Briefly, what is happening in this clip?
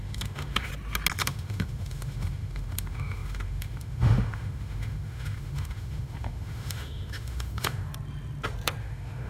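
Hands handling a spiral notebook with a clear plastic cover stuffed with fluffy filling: crinkling plastic and scattered sharp clicks and taps as the cover and pages are pressed and turned, over a steady low hum.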